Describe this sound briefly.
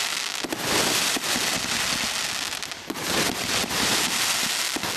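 A 2-inch bore, 49-shot display firework cake firing a continuous barrage, each shot's crackling tail and crackling palm break giving a dense, unbroken crackle full of sharp pops.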